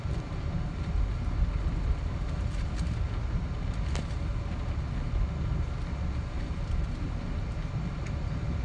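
Cabin noise inside a Boeing 777-200ER airliner taxiing: a steady low rumble from the engines and rolling gear, with a few light clicks.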